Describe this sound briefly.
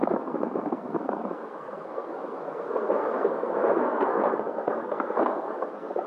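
A dense, irregular clatter of galloping horses' hoofbeats, with splashing, heard through a muffled old film soundtrack.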